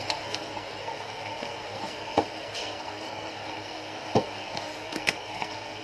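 Corrugated cardboard box being handled: flaps folded and pressed shut and the box set down on a table, giving a few short sharp knocks and taps, the loudest a little after the middle. A steady low hum runs underneath.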